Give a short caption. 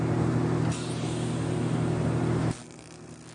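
Welding arc on an aluminium forging.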